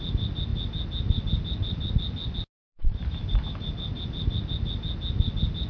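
Crickets chirping: a steady run of high, evenly pulsed chirps, several a second, over a low rumbling hiss. It breaks off briefly about two and a half seconds in, resumes, and stops suddenly near the end.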